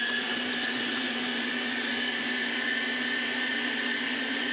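Electric meat grinder running steadily with a constant motor whine, mincing vegetables for chutney as they are pushed down its feed tube.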